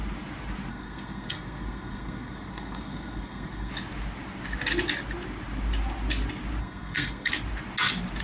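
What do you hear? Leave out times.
Computer keyboard keys being typed on in short, irregular bursts: a few single taps.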